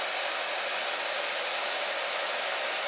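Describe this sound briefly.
Hand-held tube firework (tezutsu hanabi) spraying a fountain of sparks with a loud, steady rushing hiss.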